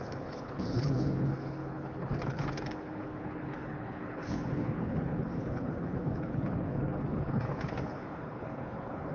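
Car engine and road noise heard from inside the cabin while driving, a steady hum with a louder swell about half a second in.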